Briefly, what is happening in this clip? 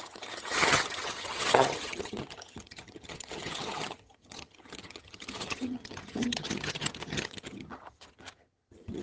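Bubble wrap and a plastic bag crinkling and rustling as they are handled and pulled apart.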